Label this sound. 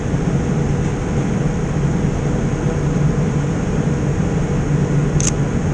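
street ambience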